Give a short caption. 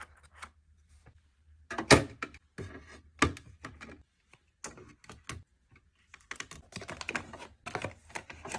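Sharp clicks and taps of bottles and packets being set into clear plastic drawer organizers.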